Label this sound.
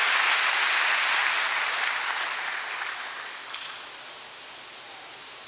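applause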